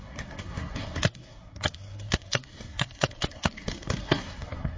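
Paintball markers firing: about a dozen sharp, separate pops, a few single shots early on, then a quick irregular string of shots between about one and a half and three and a half seconds in.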